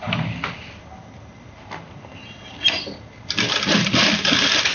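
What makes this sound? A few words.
sewing machine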